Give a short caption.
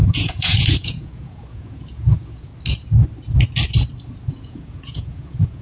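Plastic beads clicking and rattling against each other as a beaded keyholder is handled and threaded on nylon fishing line.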